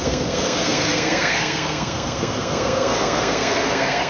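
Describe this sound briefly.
A convoy of lorries driving past one after another, each rising and fading as it goes by, with tyres hissing on the wet road.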